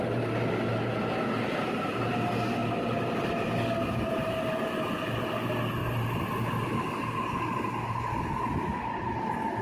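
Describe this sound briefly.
JR Takasaki Line electric commuter train running along the platform, its wheels rumbling on the rails while the motor whine falls slowly in pitch as the train slows.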